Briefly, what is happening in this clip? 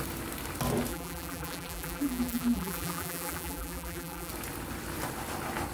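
Fish paksiw simmering in a pan, the vinegar sauce sizzling and bubbling steadily as it cooks down on medium heat. Metal tongs click and knock against the pan and fish now and then.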